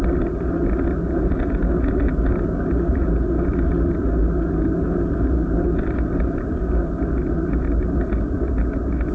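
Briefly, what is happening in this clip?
Steady low rumble of wind and rolling noise on a camera moving along a paved path, with a few scattered clicks and knocks.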